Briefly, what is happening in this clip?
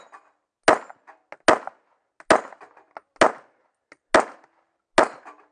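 Glock 17 9mm pistol fired fast.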